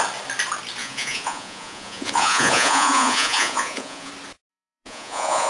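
Bathwater sloshing and splashing as a child moves about in a filled bathtub, loudest in a burst about two and a half seconds in.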